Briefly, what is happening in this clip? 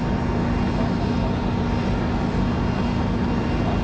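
Cruise ship's machinery humming steadily on the open top deck, a constant low drone, with wind rushing over the microphone.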